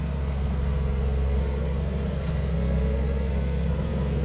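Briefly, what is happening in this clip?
Large farm tractor's diesel engine running steadily under load as it pulls a seed drill through the soil.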